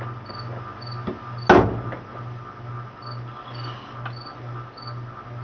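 A single hard hammer blow on a steel punch, with a short metallic ring, marking a spot on a lathe part for drilling. Faint, even chirping about twice a second runs underneath.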